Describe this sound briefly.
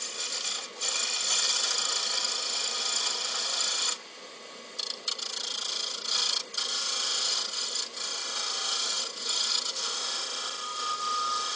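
Lathe turning the inlet face of an aluminium Holset H1C turbo compressor housing: the carbide tool cutting metal with a steady, high scraping hiss. The cut drops out briefly several times.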